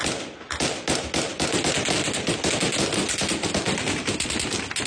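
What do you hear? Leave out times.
Automatic gunfire: long, rapid bursts of sharp shots.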